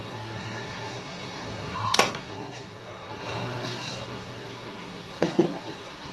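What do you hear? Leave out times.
Nail nippers snipping through a thick, curled toenail.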